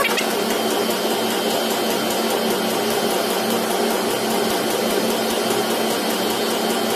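Small air pump running with a steady hum, supplying air through tubing to the pneumatic bending actuators of a 3D-printed soft robot. A few brief high squeaks come right at the start.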